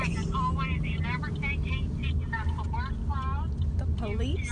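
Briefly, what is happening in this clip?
Steady low rumble of road and engine noise inside a moving car's cabin, with voices talking over it.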